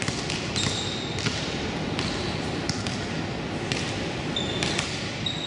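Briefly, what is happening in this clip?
Indoor basketball game in a large gym: the ball thumping on the hardwood court, repeated sneaker squeaks and the steady hubbub of players and spectators.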